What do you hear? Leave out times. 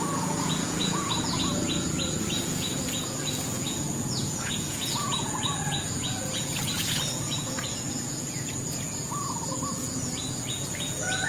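Wild birds calling outdoors.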